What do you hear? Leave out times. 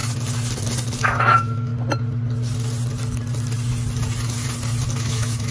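Diced vegetables tipped from small bowls into a glass mixing bowl.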